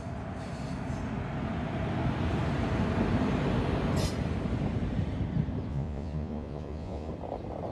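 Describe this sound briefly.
Passenger train hauled by an electric locomotive passing close by.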